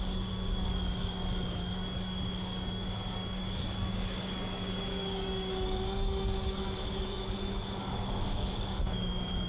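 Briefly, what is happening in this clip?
Radio-controlled model airplane's motor and propeller droning steadily in flight.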